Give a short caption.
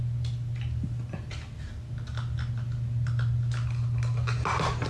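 Small toiletry items being handled and packed into a clear plastic zip-top bag.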